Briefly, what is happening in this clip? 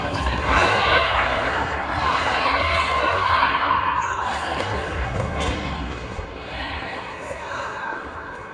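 Indoor futsal match: the ball thumps on the hard hall floor, with a couple of sharp kicks, while players' voices call out and echo around the large hall.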